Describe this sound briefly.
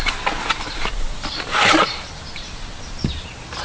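Irregular clicks and knocks of hand tools and metal parts being handled while a motorcycle battery is swapped, with faint bird chirps in the background.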